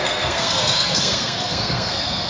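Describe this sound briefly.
Basketball game in a large gym: the ball bouncing on the hardwood floor, brief high sneaker squeaks a few times, and players and spectators calling out and talking throughout.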